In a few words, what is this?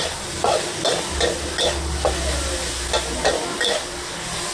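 frying pan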